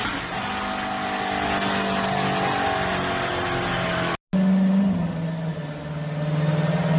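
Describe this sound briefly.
Ferrari F430 Scuderia's V8 running through an Fi Exhaust valvetronic exhaust on a chassis dyno.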